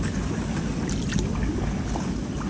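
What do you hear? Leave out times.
Kayak being paddled: steady water noise from the paddle strokes.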